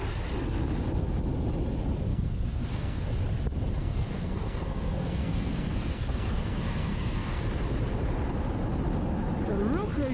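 Snowboard sliding and carving on hard, icy groomed snow: a steady, loud scraping rush of the base and edges over the snow, mixed with wind on the board-mounted camera's microphone.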